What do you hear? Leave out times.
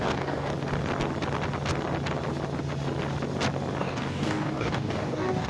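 Evinrude Fastwin outboard, a twin-cylinder two-stroke, running at a steady speed under way in an inflatable boat, with wind buffeting the microphone.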